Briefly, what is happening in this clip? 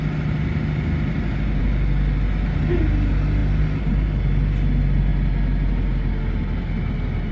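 A motor vehicle running.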